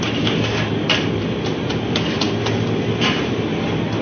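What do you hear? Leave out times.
Steady machine hum and rumble of a bakery oven, with scattered light clicks and taps as dough is pressed out by hand on a floured peel.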